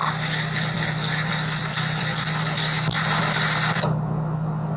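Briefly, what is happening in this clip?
Electric arc welding a steel leg onto a steel tank.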